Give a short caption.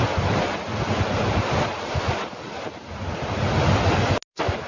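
Large waterfall's steady roar of rushing, crashing water.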